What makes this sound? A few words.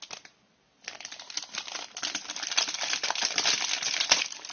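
plastic bag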